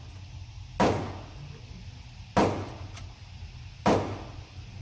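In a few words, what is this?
gunshot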